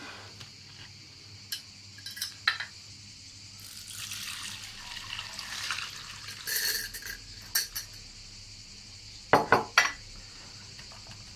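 Alcohol-based hazelnut liqueur poured from a glass jar through a metal mesh sieve into a bowl: a trickling hiss lasting a couple of seconds from about four seconds in, among clinks of glass and metal. Three sharp knocks near the end are the loudest sounds.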